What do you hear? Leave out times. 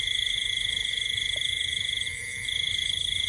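Insects droning in a steady chorus: a continuous high-pitched whine at two pitches.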